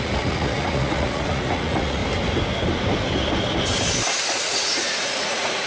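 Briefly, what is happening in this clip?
Harzer Schmalspurbahnen metre-gauge passenger coaches rolling past, their wheels clicking over rail joints with a faint wheel squeal.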